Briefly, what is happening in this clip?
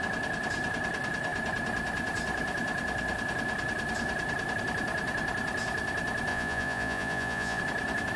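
Cummins six-cylinder turbo diesel engine of a 1987 Volvo White Autocar dump truck idling steadily.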